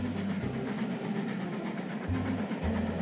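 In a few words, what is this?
train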